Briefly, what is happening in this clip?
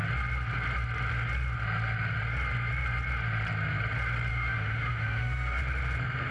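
Yamaha YXZ1000R side-by-side's three-cylinder engine running steadily, heard from inside the cab, with a few brief rattles or clicks.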